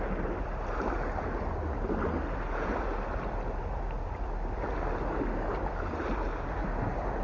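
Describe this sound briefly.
Steady wind rumbling on the microphone, with small waves washing against the shore.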